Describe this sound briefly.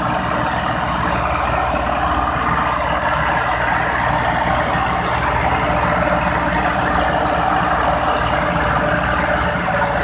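Massey Ferguson 375 diesel tractor engines running hard under load, pulling a heavy trolley and a chained tractor: a loud, steady engine drone with no let-up.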